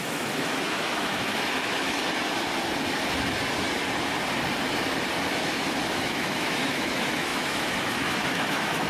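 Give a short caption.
Heritage steam locomotive and its wooden passenger carriages running past at close range.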